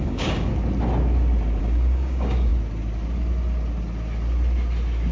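Heavy truck engine running with a deep, steady rumble, and a brief sharp noise about half a second in.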